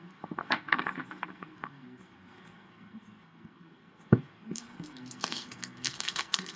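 Trading cards being handled with a few light clicks, a single knock about halfway, then a foil card-pack wrapper crinkling and tearing open in a dense crackle over the last three seconds.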